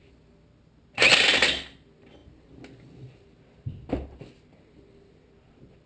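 An impact wrench runs in one short burst of under a second, spinning the flywheel nut back onto the crankshaft of a Tecumseh HM80 small engine. A shorter, quieter knock follows about four seconds in.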